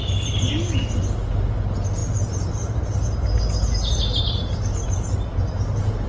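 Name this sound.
bird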